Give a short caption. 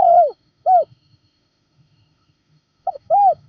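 Spotted dove cooing.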